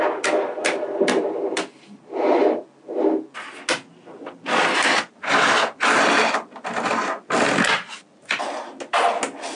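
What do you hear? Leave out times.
Small magnetic balls clicking and clattering as strips of them are snapped together, pulled apart and set down on a table.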